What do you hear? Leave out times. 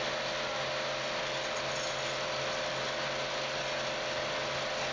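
Hydraulic vibratory pile hammer clamped on a steel sheet pile, running with a steady, dense mechanical buzz and a constant hum as it drives the sheathing into the ground.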